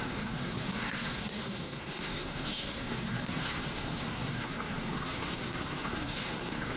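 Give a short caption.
Coconut-milk stew of squash and string beans simmering in a stainless steel pan, giving a steady bubbling sizzle.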